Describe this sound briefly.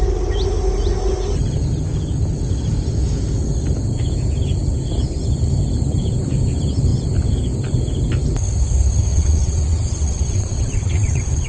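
Countryside ambience: a steady high insect buzz over a low rumble, with scattered short bird chirps, the mix shifting at several cuts.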